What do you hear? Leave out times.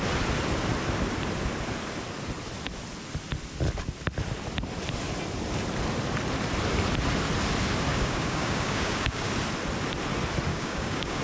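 Breaking surf washing in around the waders' legs, swelling and ebbing as the waves roll in, with wind buffeting the microphone.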